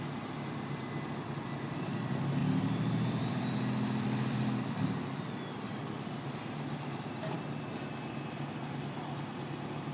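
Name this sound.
tractor engine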